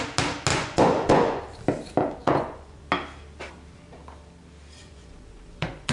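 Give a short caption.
A small hammer tapping 10 mm fluted wooden dowels down into holes in a flat construction board.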